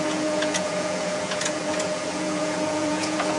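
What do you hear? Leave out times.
A steady mechanical hum with a constant low tone, over scattered light clicks and taps from a steel rule handled on a wooden end-grain board.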